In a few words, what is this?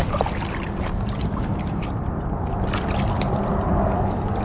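alligator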